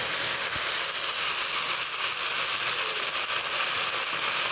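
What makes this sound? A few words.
frying food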